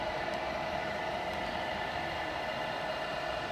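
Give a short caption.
Radio-controlled model trucks running, a steady mechanical whine.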